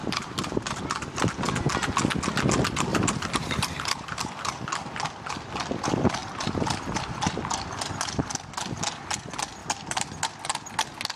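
Trotting ponies pulling sulky carts, their hooves striking the asphalt in a fast, even clip-clop of about five strikes a second.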